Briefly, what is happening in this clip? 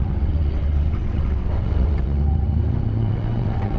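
Car engine and road noise from a vehicle moving slowly, a steady low rumble whose pitch rises and falls a little.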